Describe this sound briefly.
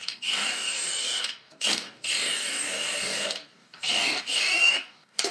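Milwaukee Fuel cordless impact wrench run in a dozen or so short trigger bursts, its motor whine rising and falling with each one, as it spins the intake manifold nuts off a D179 diesel engine.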